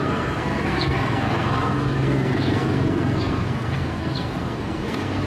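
Diesel-electric locomotive approaching from a distance, its engine a steady low rumble. Short high chirps repeat about once a second over it.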